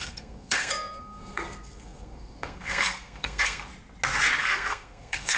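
Steel Venetian trowel scraping across a sample board in several sweeping strokes, spreading a thin layer of matte pearlescent decorative coating; the strokes come in the second half. Earlier there are a few sharp knocks, one followed by a brief metallic ring.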